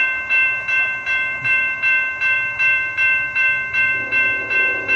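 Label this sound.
crossing bell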